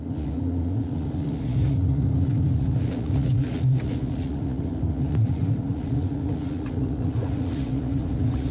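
Wind buffeting the microphone in uneven low gusts, over a steady low hum.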